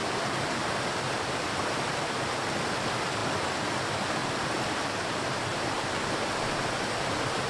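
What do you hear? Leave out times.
Waterfall: the steady rush of falling water, an even hiss with no breaks or changes.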